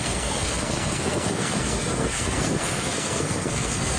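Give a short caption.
The engine of a walk-behind concrete power trowel running steadily as its blades sweep across the fresh slab.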